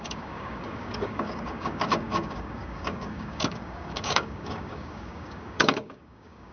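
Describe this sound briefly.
Irregular sharp metallic clicks and knocks of hand tools being worked on the radiator, its hose clips and its mounting bolts.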